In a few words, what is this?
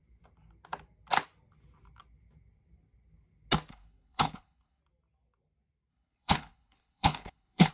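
airsoft rifle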